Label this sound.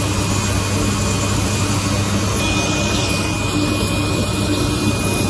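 nail drill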